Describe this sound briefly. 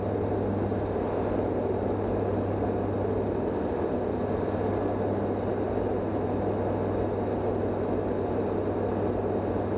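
Rotax 912 four-cylinder engine and propeller of a CSA PS28 Cruiser light aircraft droning steadily in flight, heard inside the cockpit with a low hum and an even rush of airflow.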